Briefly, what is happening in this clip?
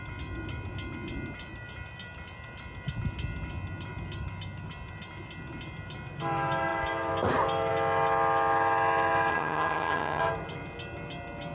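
Railroad crossing bell ringing steadily as an ACE commuter train approaches and sounds its air horn for the grade crossing in a series of long and short blasts.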